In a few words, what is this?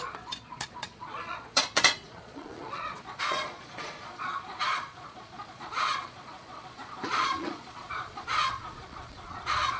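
chicken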